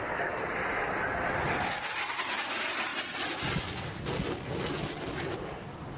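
Jet aircraft in formation flying over with a steady loud rush. After a cut, two sharp bangs about three and a half seconds in, the second a moment after the first, over continued noise.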